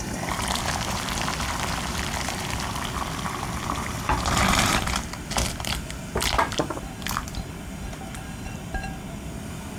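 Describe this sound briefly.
Water boiling steadily in a small saucepan.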